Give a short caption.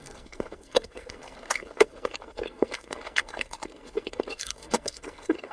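Close-miked eating of a whole roast chicken: crisp glazed skin crunching and crackling under bites, with chewing and wet mouth sounds in quick irregular clicks.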